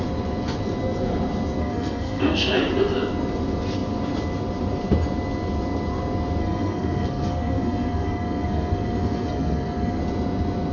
Moritzplatz Untergrund
Der Zugverkehr auf der Linie 8 ist zur Zeit unregelmäßig. Das Leben ist unregelmäßig.
Berlin, Deutschland, European Union